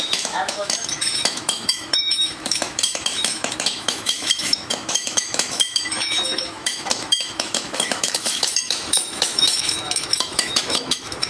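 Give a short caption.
A steady workshop hum with a faint high tone.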